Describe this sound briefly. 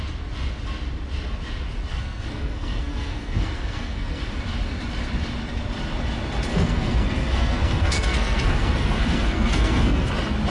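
Pt47 steam locomotive and its passenger carriages rolling past on the rails. A low rumble builds as the engine draws level, with wheels clicking over the rail joints.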